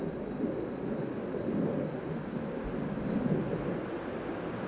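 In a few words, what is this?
jet engine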